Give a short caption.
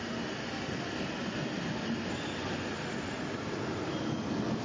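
Thalys high-speed train rolling slowly past along the platform.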